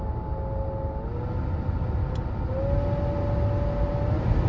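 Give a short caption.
Fourth-generation Honda CR-V's heater blower fan running with a humming tone over a low rumble. The pitch steps up several times and the sound grows louder as the fan speed is raised. The hum is the fault that leads the owner to replace the blower fan.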